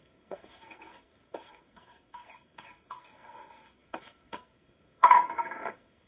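A run of short scrapes and rustles, then about five seconds in a louder, ringing scrape of a utensil against a stainless steel mixing bowl as flour and salt are stirred.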